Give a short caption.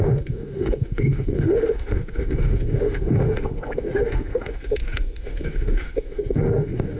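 Water heard through an action camera's waterproof housing underwater: muffled sloshing and gurgling bubbles, with irregular surges and a few sharper crackles.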